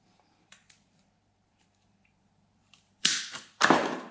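Two nylon zip ties pulled tight through their locking heads in quick succession, each a short ratcheting zip, with a few faint handling clicks before them.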